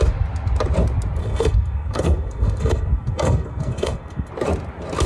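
Fiat Panda 4x4 handbrake being worked, heard from under the car: a run of sharp, irregular clicks and knocks, about three a second, from the lever ratchet and the cable linkage.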